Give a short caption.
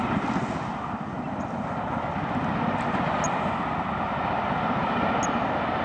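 Steam locomotive Duchess of Hamilton, an LMS Princess Coronation-class Pacific, running on the main line with its special train.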